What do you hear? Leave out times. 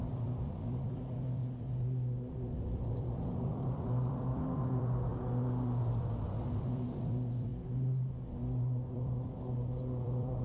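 Scag Tiger Cat zero-turn mower's 27 hp Kohler Command V-twin engine running steadily while mowing.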